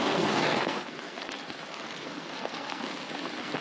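Camera being handled and moved about, with rustling and rubbing noise on the microphone for about a second, then a fainter crackly hiss with small scattered ticks.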